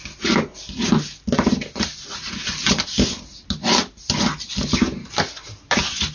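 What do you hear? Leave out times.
Scored cardstock folded and burnished with a bone folder: many quick, irregular scraping strokes of the folder along the creases, mixed with the crackle of the stiff paper being pressed flat.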